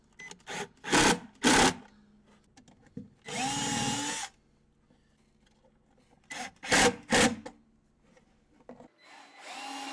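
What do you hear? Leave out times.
A spray gun on a hose hisses steadily over a machine hum.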